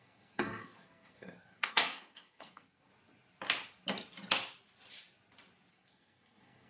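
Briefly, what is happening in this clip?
Irregular clatter and knocks of metal being handled and set down on a wooden workbench: a length of steel trunking and hand tools such as a steel rule and scribe.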